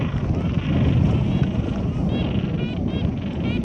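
Wind buffeting the microphone over the steady rush of surf on the beach. From about halfway through, a run of short, high chirping bird calls comes in quick succession.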